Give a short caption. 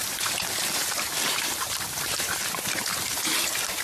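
Pigs eating scattered feed pellets off the ground, rooting through dry leaf litter: a faint, irregular run of crunching and smacking clicks.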